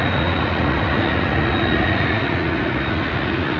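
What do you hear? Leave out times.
Jet airliner's engines running steadily, a continuous rush with a steady high-pitched whine over it.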